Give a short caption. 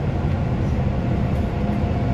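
Steady low rumble and hiss of a moving vehicle heard from inside.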